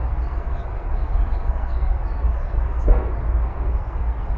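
Outdoor ambience: a steady low rumble with faint birds chirping high above it, and a soft knock about three seconds in.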